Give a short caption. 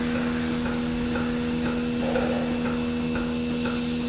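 Milking parlour machinery running.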